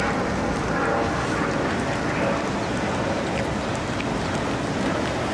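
Steady wind rushing over the camera microphone while walking outdoors, over a background of car traffic.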